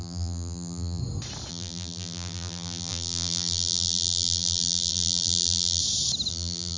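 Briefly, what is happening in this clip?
Insects chirring in the grass.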